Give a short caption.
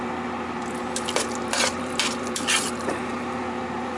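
A metal spoon stirring and turning thick cauliflower mash in a stainless steel pot, with short wet squishing scrapes in several bursts.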